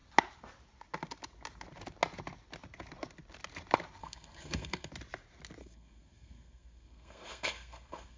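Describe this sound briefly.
Foil-covered paperboard eyelash boxes being handled: rustling and crinkling of the card with scattered sharp clicks and taps as boxes are opened, closed and pulled from a stack.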